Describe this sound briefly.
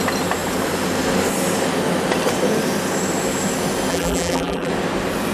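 Diesel engine and hydraulics of an Åkerman excavator running steadily under load as it works an orange-peel grab, with a few faint clanks.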